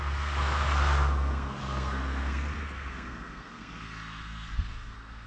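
A vehicle passing by: a rushing noise that swells to a peak about half a second in, then slowly fades, over a steady low rumble.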